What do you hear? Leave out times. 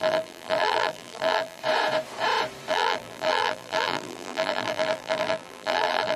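Stepper motor jogged in short repeated moves by the SMC5-5-N-N CNC controller.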